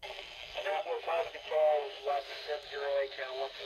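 A voice transmission received on a Uniden UM380 marine VHF radio on channel 12 and played through its speaker: thin, narrow-band speech starting a moment in. It is a caller hailing Annapolis Harbor Control on the port-operations channel.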